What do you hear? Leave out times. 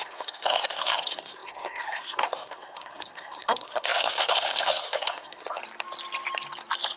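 People chewing and crunching masala popcorn.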